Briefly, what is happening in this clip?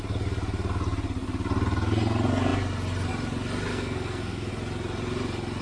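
Honda 400EX ATV's single-cylinder four-stroke engine running at trail speed.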